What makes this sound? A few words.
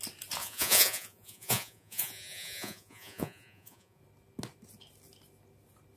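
plastic packaging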